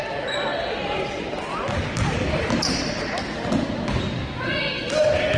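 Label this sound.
basketball game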